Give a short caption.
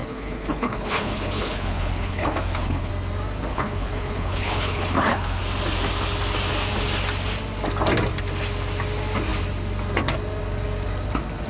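Hydraulic excavator's diesel engine running steadily under load while the bucket digs in a waterlogged ditch, with repeated knocks and clanks from the bucket and arm.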